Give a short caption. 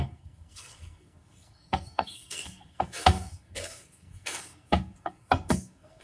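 Wooden rolling pin rolling out dough on a wooden rolling board: an irregular series of knocks, taps and short rolling scrapes as the pin meets and runs across the board.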